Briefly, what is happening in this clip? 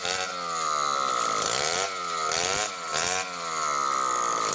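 Two-stroke chainsaw running at high revs, its pitch repeatedly dropping and climbing again many times as the engine is throttled and loaded, with a few brief dips in level.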